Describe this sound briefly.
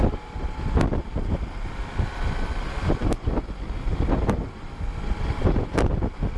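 Wind rushing over the microphone of a motorcycle at road speed, with the running of the BMW R1150RT's boxer twin engine and tyre noise underneath. Wind hits the microphone in short gusts throughout.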